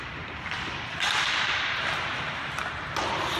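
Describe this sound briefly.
Ice hockey play: a steady scrape of skate blades on the ice, broken by sharp cracks of sticks on the puck and thuds against the boards.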